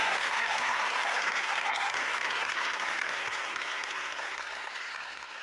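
Audience applauding, the clapping growing steadily quieter and fading out at the end. A single voice calls out briefly about half a second in.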